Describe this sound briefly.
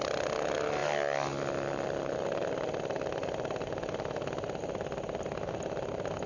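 Small single-cylinder minibike engine running steadily at riding speed, with wind rush.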